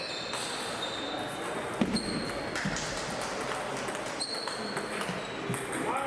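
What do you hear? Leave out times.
Table tennis rally: the celluloid ball clicking sharply off rackets and the table several times.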